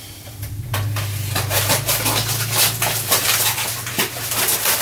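Knitted baby blankets handled and draped over high-chair trays: fabric rustling with a scatter of soft clicks and taps, over a low steady hum.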